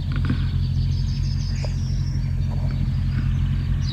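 Rural outdoor background: a steady low hum with faint bird chirps now and then.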